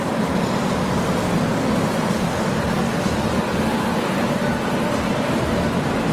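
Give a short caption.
A pack of racing go-kart engines running hard together as the karts race past, a steady, loud drone with no breaks.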